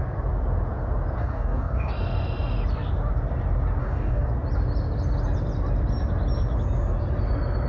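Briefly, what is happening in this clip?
A steady low rumble, like wind on the microphone, with birds calling over it.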